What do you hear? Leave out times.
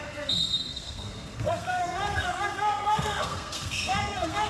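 A basketball game on a hardwood court: the ball bounces and players move while voices shout and call indistinctly, all echoing in a large hall.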